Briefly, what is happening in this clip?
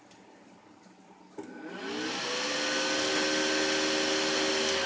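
A few sharp clicks.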